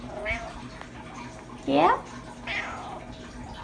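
Domestic cat meowing: a faint short call, then a louder meow about two seconds in that rises in pitch, followed by a falling call.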